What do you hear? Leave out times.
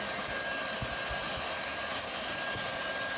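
Handheld hot-air plastic welder running steadily, its blower giving a constant hiss with a steady whistle tone, as it heat-welds roofing membrane flashing around a roof curb.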